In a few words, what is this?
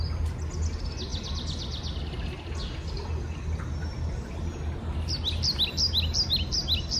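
bird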